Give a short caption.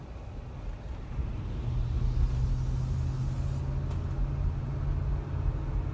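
Interior sound of a 1977 Lincoln Mark V's V8 on the move.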